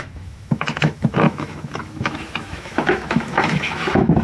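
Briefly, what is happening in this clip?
Plastic toolbox case and its plug-in leads being handled.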